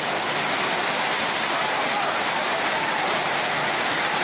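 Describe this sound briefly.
Heavy rain pouring down in a steady, unbroken hiss.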